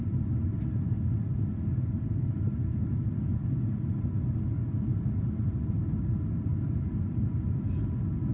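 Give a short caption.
Steady low roar of cabin noise inside a Boeing 777-300ER on approach, from its GE90 engines and the airflow over the airframe.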